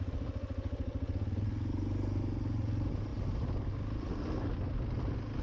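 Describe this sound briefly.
Suzuki Djebel 250XC's single-cylinder engine running as the bike rides along at low speed.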